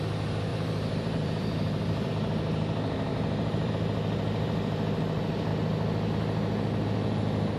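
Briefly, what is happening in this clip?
Single-engine propeller airplane's engine and propeller droning steadily, heard from inside the cockpit during the landing approach.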